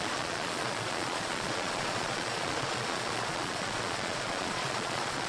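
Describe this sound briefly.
Waterfall rushing over rock ledges: a steady, even roar of falling water.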